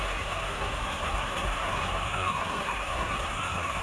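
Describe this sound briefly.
Battery-powered Thomas & Friends toy trains running on plastic track: the steady whir of their small electric motors and gears, with wheels and coaches rolling over the track joints.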